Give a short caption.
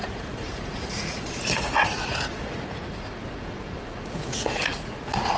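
Metal spoon scraping and clicking against a plastic food-chopper bowl while scooping out thick chocolate-hazelnut spread, in three short bouts.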